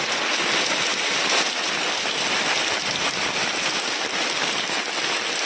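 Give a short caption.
Heavy rain falling steadily and without a break, with water streaming off the edge of a thatched shelter roof.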